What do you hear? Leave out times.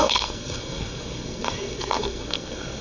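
A person biting into and chewing crunchy hot and spicy cheese snacks close to the microphone. There is a loud crunch at the first bite.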